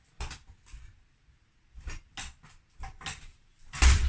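Irregular knocks and scrapes of metal parts as the Honda QR50 engine is worked loose from its frame on the stand, ending in one loud, heavy clunk about three and a half seconds in.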